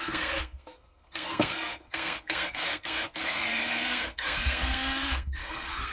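Cordless drill/driver backing screws out of a wooden shelf, run in a series of short and longer bursts with several quick blips in the middle. Its motor whine climbs as it spins up.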